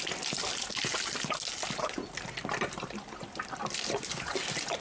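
Water splashing from a hose as a brown bear laps and mouths at the stream, a busy run of short wet splashes and slurps. The bear is playing with the water more than drinking it.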